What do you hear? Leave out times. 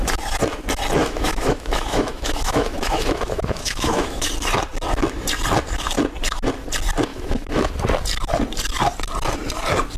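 Close, loud crunching of a block of packed shaved ice being bitten and chewed: a dense, continuous crackle of many small crunches with no pause.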